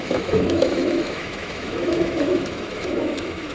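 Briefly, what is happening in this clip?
Homing pigeons cooing in low, repeated murmurs, with scattered sharp clicks and knocks.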